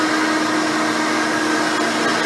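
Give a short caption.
Hoover Elite 600 upright vacuum cleaner, with its 6-amp motor, running with a steady hum as it is pushed back and forth over carpet.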